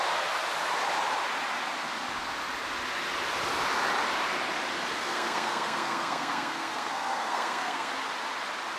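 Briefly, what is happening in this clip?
Jet engine noise from a twin-engine airliner rolling along the runway.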